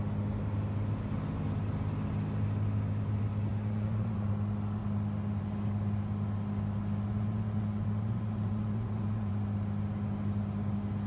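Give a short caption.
Cessna 182T's six-cylinder Lycoming IO-540 engine and propeller droning steadily in flight, heard from inside the cabin.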